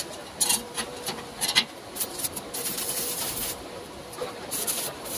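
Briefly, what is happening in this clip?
Scattered light clicks and taps of steel being handled at a welded frame, over a faint steady hum.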